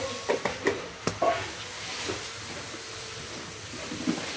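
A few light clicks and knocks of utensils on a cooking pot in the first second and a half, then a faint steady hiss from greens cooking in the pot.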